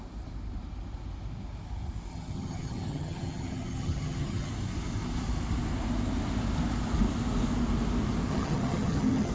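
CrossCountry Class 43 HST diesel power car, MTU-engined, passing close by with its coaches, the engine note and wheel-on-rail noise growing steadily louder. The engine tone is strongest about five and a half seconds in as the power car goes past, and the noise of the coaches' wheels follows.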